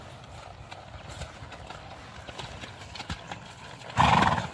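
A ridden horse walking on grass, its hooves falling in a light, uneven walking rhythm. About four seconds in, the horse gives one short, loud snort.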